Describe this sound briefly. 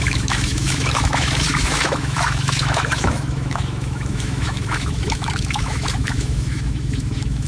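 Irregular splashing and sloshing of shallow muddy water as someone wades at a pond's edge, over a steady low hum.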